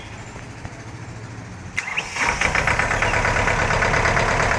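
Mahindra Jivo 225 DI mini tractor's two-cylinder diesel engine cranking on its repaired starter motor and catching about two seconds in, then running steadily with a fast, even beat.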